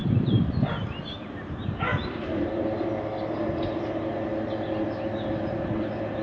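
A dog barks a few times near the start while small birds chirp. About two seconds in, a steady mechanical hum with several even tones sets in from the standing OSE class 220 locomotive and holds.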